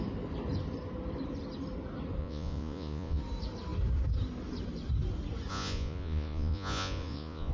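Small-town street ambience: a steady low rumble with occasional low thumps, and short high chirps, two of them standing out about five and a half and six and a half seconds in.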